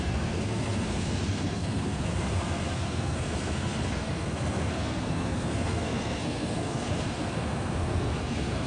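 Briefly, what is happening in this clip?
Freight cars of a long mixed freight train rolling past close by: a steady, loud rumble of steel wheels on rail with clickety-clack over the rail joints, and a faint high wheel squeal at times.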